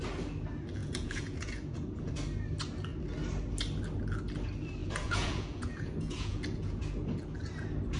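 A whole pickle being bitten and chewed close to the microphone: irregular crisp, wet crunches.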